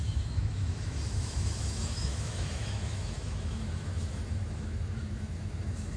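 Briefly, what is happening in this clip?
Double-stack intermodal container train rolling past at close range: a steady low rumble of the well cars' wheels on the rails.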